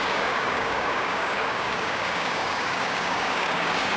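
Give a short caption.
Torrential rain pouring down and splashing on wet ground, with cars' tyres swishing through standing floodwater on the road.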